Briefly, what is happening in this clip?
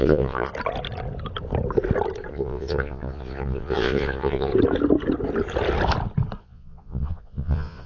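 Water sloshing and gurgling against a spearfisher's diving camera, a muffled, uneven wash. Irregular clicks and knocks sound throughout.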